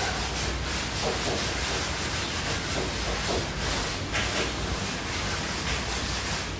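A kitten squirming and rolling on a fleece blanket: an uneven run of rustling, scraping rubs of fur against fabric.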